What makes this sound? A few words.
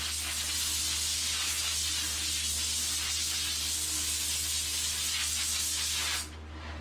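air blow gun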